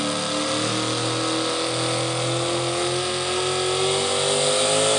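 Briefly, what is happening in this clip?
Supercharged engine of a modified 4x4 pulling truck at full throttle under the load of a weight-transfer sled: the note climbs steadily.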